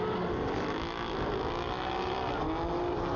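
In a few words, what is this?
side-by-side buggy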